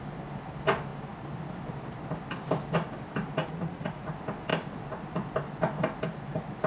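Irregular clicks and taps of screws and a steel holding bracket being worked by hand against the plastic side of a machine housing, with two sharper knocks in the first second and a run of lighter clicks after. A low steady hum lies underneath.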